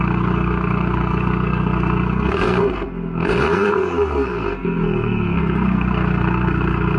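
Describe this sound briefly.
Audi S3's turbocharged four-cylinder engine idling through a newly fitted CTS aftermarket downpipe.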